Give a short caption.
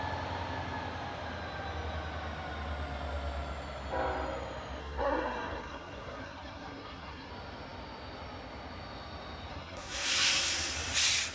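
CSX diesel freight train passing.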